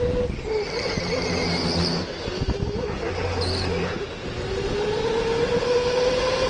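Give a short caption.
Electric go-kart motor whining, its pitch climbing several times as the kart speeds up and falling back between, over steady rushing noise from the tyres and wind.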